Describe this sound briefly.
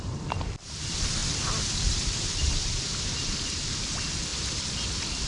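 A massed army of light-blue soldier crabs scuttling together across wet sand, making a steady soft hiss like light rain.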